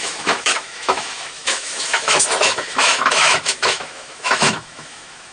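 Irregular clicks, knocks and short rustles of handling in a small wood-panelled boat head, about a dozen over four seconds, the sharpest knocks at about half a second in and near the end.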